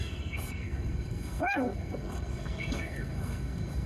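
A puppy gives one short bark about one and a half seconds in, over a steady low rumble.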